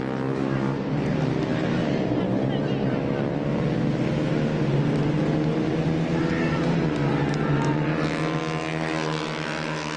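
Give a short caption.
Racing motorcycle engines revving hard, their pitch climbing and dropping again and again as the bikes accelerate, shift gear and pass along the circuit.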